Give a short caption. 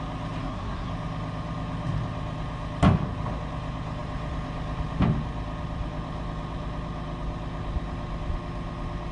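The PACCAR PX-8 diesel, an 8.3-litre inline six, of a 2012 Peterbilt 337 dump truck idling steadily while the hydraulic dump box is raised and lowered. Several sharp knocks stand out over the idle.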